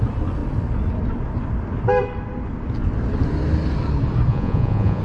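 A single short horn toot about two seconds in, one clear pitched note lasting a fraction of a second, over a steady low rumble of traffic and wind.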